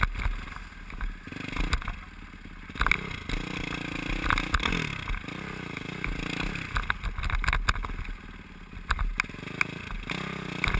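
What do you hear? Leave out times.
Dirt bike engine revving up and easing off again and again as it is ridden over a rough dirt trail, with wind noise at the helmet camera.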